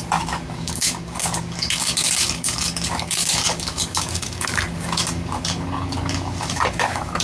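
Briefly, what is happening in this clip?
Foil wrapping crinkling and small plastic capsule parts clicking as Mini Brands capsules are unwrapped and opened by hand, in irregular bursts of crackles and clicks.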